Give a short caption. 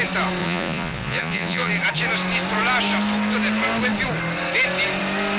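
Rally car's engine heard from inside the cabin under hard driving, the revs climbing and dropping over and over through gear changes.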